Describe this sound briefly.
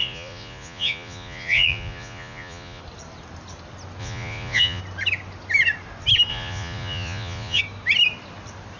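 Songbird singing.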